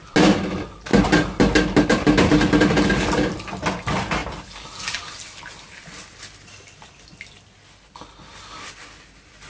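Crockery being washed up by hand in a kitchen sink: a sharp knock about half a second in, then a busy stretch of dishes clinking and knocking with water splashing, thinning to occasional quiet clinks for the second half.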